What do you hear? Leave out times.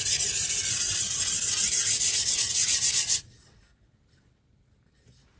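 A sharpening stone on the guide rod of a Sytools Beast guided knife sharpener being stroked back and forth along a steel chef's knife edge: a steady, high scraping hiss.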